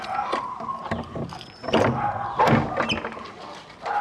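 A house door being unlocked and pushed open: clicks and knocks of the lock and door, with short squeaks from the door at the start, about one and a half to two and a half seconds in, and near the end.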